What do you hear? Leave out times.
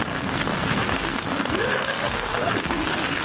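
Loud, steady rain falling on a polyester tent fly in a monsoon storm, heard from under the tent.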